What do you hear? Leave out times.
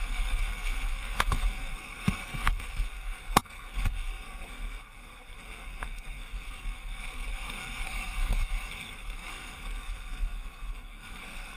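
Wind rumbling on a helmet-mounted action camera during a fast mountain-bike downhill run, mixed with tyres rolling over a dry dirt trail and the bike rattling over bumps. Sharp knocks come here and there, and the noise swells and dips with the speed.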